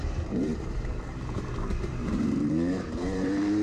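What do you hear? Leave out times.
Dirt bike engine revving up and dropping back again and again as the bike is ridden through turns and straights, with several strong climbs in pitch.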